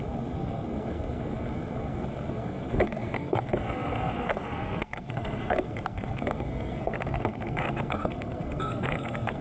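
Passenger coaches rolling past along the platform: a steady rumble of wheels on rails, broken from about three seconds in by irregular clicks and clunks from the wheels and couplings, with a couple of brief squeals near the end.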